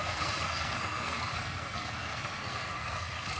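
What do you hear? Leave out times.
Diesel tractor engines running as the tractors haul loaded trolleys over rough ground.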